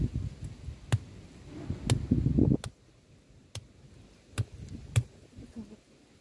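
A large, blunt kitchen knife chopping into the hard spiky husk of a frozen durian: about six sharp knocks spread over several seconds. A low rumbling noise lies under the first half and cuts off abruptly about two and a half seconds in.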